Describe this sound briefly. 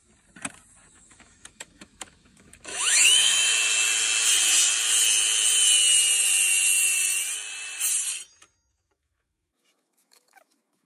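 A few clicks.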